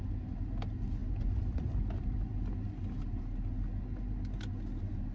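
Steady low rumble of a car heard from inside its cabin, with a handful of sharp clicks as scissors cut the packing tape on a cardboard mailing box.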